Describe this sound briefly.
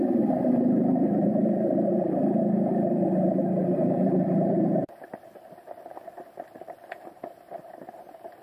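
Underwater sound picked up by a camera on the seabed.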